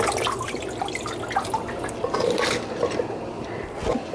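Water splashing and dripping in a stainless steel kitchen sink as hands move cardoon stalks about in it, with scattered small clicks and one sharper knock about two and a half seconds in.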